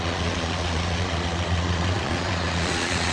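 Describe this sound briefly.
Steady vehicle noise.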